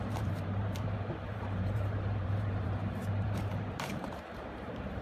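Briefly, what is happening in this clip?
A deck of tarot cards being shuffled by hand: soft rustling with a few sharp card clicks, three of them standing out, over a steady low hum and hiss.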